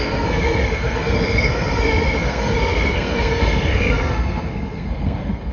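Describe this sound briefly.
Avanti West Coast express train running through at speed on the through line: a steady rumble of wheels on rail with a faint high whine, fading as the last coaches pass.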